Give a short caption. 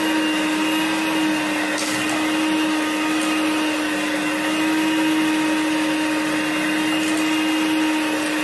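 Electric hand mixer running on low speed, its beaters turning through cake batter in a stainless steel bowl, with a steady motor hum that holds one pitch throughout.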